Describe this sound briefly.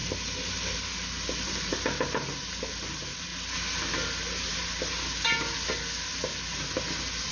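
Chopped shallots, ginger and garlic sizzling in hot oil in an aluminium pot, stirred with a wooden spoon that knocks against the pot now and then.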